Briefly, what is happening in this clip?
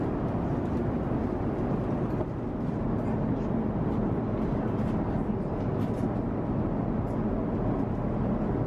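Steady rushing cabin noise of an Airbus A350-900 airliner in cruise, heard from inside the cabin, with a few faint light clicks over it.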